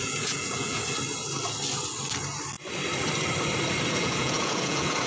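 Large gas burner (chulha) ring burning under a big cooking pot, giving a steady rushing noise that gets louder after a cut about two and a half seconds in. Before it, a lower steady hum with a few light clicks, and one sharp click near the end.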